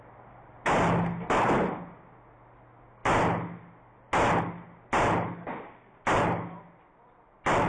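AR-15 pistol fired as single shots in slow, uneven succession: about eight loud reports, between half a second and a second and a half apart, each with a short ringing tail.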